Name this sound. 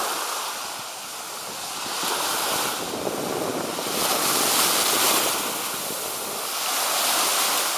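ocean waves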